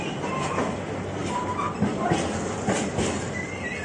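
Empty container flat wagons of a freight train rolling past, with a steady rumble of wheels on rail and a few sharp knocks over the joints about two to three seconds in. Short high squeals from the wheels come through now and then.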